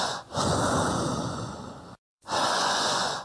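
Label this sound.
breathing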